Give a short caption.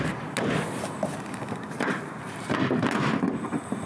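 Irregular knocks and clatters of a wooden mounting board and its threaded steel rods being shifted and pressed against a car's body panel, the rods being worked into the mounting holes.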